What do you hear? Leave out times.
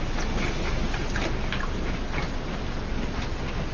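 A person eating: faint, irregular clicks of a fork on a frozen-dinner tray, with some chewing, over a steady hiss.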